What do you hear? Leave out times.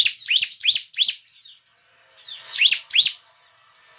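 Bar-winged prinia (ciblek) calling.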